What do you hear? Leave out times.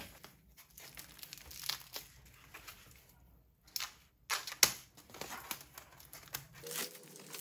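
Clear plastic wrap crinkling and tearing and cardboard packaging rustling as a flat-packed pegboard is unwrapped, with scattered small knocks and clicks.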